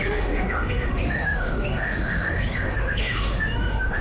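White-rumped shamas singing in competition cages: a dense run of overlapping whistled phrases, rising and falling glides and quick chattering notes from more than one bird, over a low background rumble.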